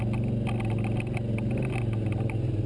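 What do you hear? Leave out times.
ATV engine running while riding over a rough dirt trail, its pitch rising and falling with the throttle, with frequent small knocks and rattles from the machine over the bumps.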